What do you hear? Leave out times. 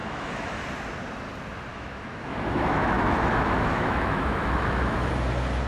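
Road traffic: a steady hum of passing vehicles.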